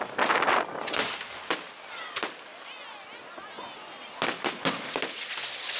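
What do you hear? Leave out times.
Aerial fireworks shells bursting in a rapid, irregular series of sharp bangs and crackles.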